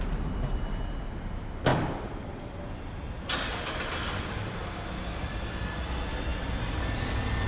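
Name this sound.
car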